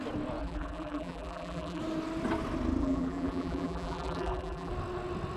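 Motor vehicle engine running with a steady drone, under a rough, gusting rumble of wind on the microphone.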